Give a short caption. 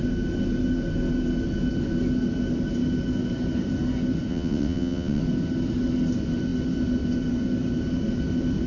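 Cabin noise inside a Boeing 737-700 taxiing on the ground: its CFM56-7B jet engines running at idle, a steady hum with a few high, even whining tones.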